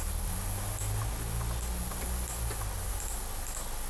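Several faint, spaced clicks of a computer mouse as drop-down options are picked, over a low steady hum.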